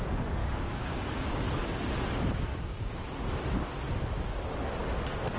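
Sea surf breaking and washing over rocks, with wind buffeting the microphone.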